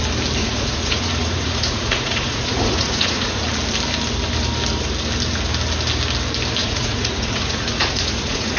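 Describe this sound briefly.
Sardines frying in oil in a cast-iron skillet: a steady sizzle with scattered small crackles and pops.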